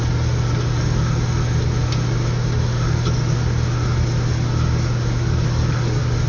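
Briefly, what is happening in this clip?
A small motor in a white dome laser cat toy running with a steady low hum. Brief high rattling sounds come a few times over it.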